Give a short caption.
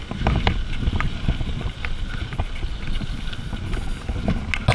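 Mountain bike running fast downhill on a dirt trail.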